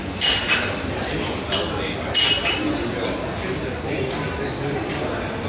Soundscapes > Indoors
Shop intern walla Dutch cash register book shop bar restaurant kitchenware 2026-01 HZA
iPhone 6 stereo recording of Dutch walla in a busy bookshop. Cash register can be heard. Also coffee cups and bar sounds, as this was recorded near the cafe of the store.
ambience, bar, chatter, Dutch, people, restaurant, talking